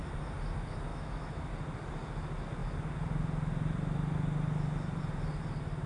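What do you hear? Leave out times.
Steady rushing outdoor night ambience with a low hum that swells and eases several times, and faint short high chirps now and then.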